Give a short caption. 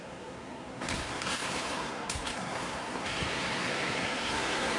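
Rushing water of a rocky forest stream, its level jumping up and down abruptly several times as the shots change.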